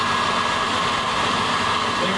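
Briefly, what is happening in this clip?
Handheld hairdryer running steadily, blowing hot air down onto the sugar topping of a crème brûlée.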